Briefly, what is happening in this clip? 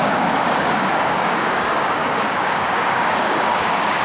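Jet aircraft noise at an airshow.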